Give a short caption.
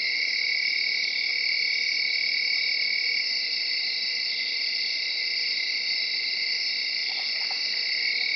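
Steady chorus of singing insects: several high, even pitches layered together.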